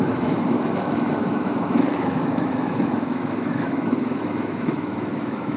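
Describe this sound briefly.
1989 Honda Transalp's V-twin engine running steadily under way.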